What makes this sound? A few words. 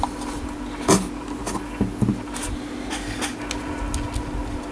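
RC model truck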